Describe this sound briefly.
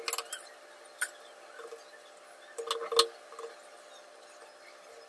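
Kitchen utensils knocking and clinking during cooking.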